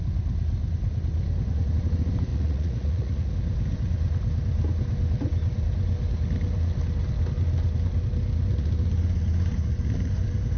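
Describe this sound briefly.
Kawasaki KVF 750 Brute Force quad's V-twin engine running at a steady low drone while crawling along a muddy trail, heard from on board.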